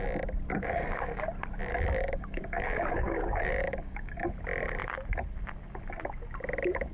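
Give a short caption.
Waves slapping against a waterproof camera housing at the water's surface.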